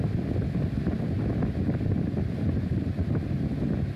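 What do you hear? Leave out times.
A steady, loud, low rumbling noise with no distinct tones or beats.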